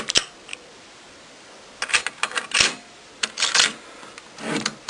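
Plastic protective cap pressed into an LGA 1366 CPU socket and the socket's metal load plate and retention lever closed by hand: a series of sharp clicks and clacks, a pair near the start, a cluster about two seconds in and more near the end, with some handling rustle between.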